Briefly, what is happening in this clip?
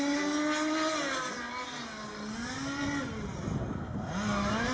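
1/5-scale radio-controlled car's small two-stroke petrol engine at racing speed.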